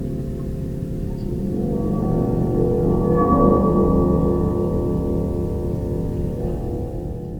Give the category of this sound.
Soundscapes > Other